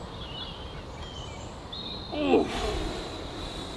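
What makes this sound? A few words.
golf shot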